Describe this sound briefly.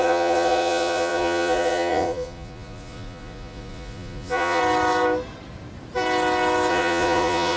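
Diesel locomotive air horn on an IAIS GP38-2 sounding the grade-crossing signal.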